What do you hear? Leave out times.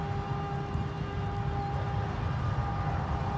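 Low rumble of roadside traffic and wind on the microphone, with a steady high-pitched tone and a fainter lower tone running under it.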